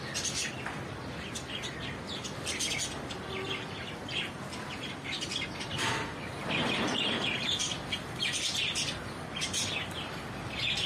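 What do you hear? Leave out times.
Small birds chirping on and off, short high calls scattered throughout, over a faint steady background noise.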